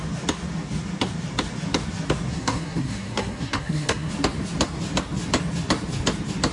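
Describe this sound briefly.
Power forging hammer rapidly pounding a red-hot bar of high-strength tank-armour steel on its anvil, drawing it out for an excavator bucket tooth.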